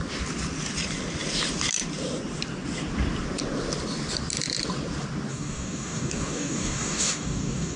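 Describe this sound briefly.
A few sharp clicks and knocks of a fishing rod and spinning reel being handled.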